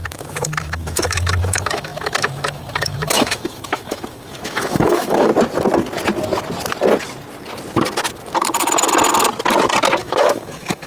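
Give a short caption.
Hand-tool work on old, rusty car parts: scattered small metal clicks and knocks, with stretches of scraping or rubbing.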